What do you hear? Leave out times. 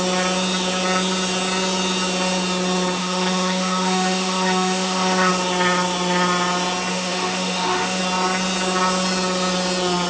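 Pneumatic random orbital sander running on a black walnut board: a steady whine with hissing air.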